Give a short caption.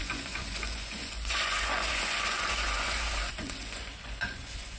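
Eggs cracked into a small steel bowl and beaten with quick, even strokes.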